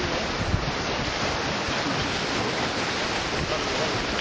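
Steady wind buffeting the microphone over the rush of choppy sea water and breaking waves.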